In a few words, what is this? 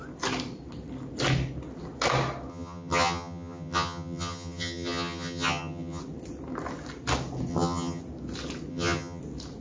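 slime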